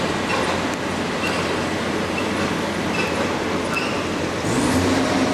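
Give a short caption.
City street traffic noise with a few faint squeaks.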